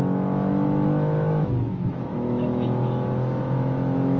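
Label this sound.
car exhaust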